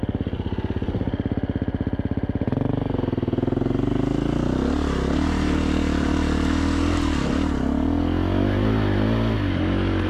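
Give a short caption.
KTM 350 EXC-F four-stroke single-cylinder dirt bike engine, heard close up from the bike itself as it is ridden along a trail. Its pitch rises and falls with the throttle.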